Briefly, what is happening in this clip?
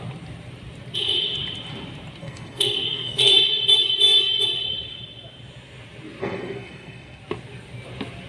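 A horn honking.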